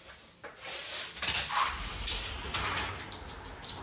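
Footsteps in slippers on a hardwood floor, with several sharp knocks and clicks over a low rumble that sets in about one and a half seconds in.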